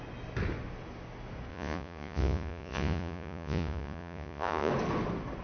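Bowling alley din: a steady rumble of balls rolling on the lanes, broken by about half a dozen sharp knocks and clatters of balls and pins, the loudest about halfway through and near the end.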